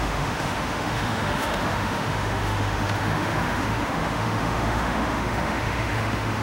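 Steady hiss of light rain with a few faint scattered drop ticks, over a low steady hum.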